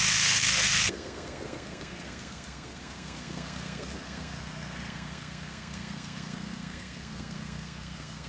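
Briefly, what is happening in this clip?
Masala-coated fish pieces sizzling in oil on a griddle pan, a steady high frying hiss.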